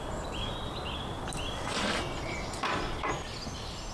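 Small birds chirping in short repeated high calls over steady outdoor background noise, with three brief scuffing or knocking sounds about two to three seconds in, the middle one the loudest.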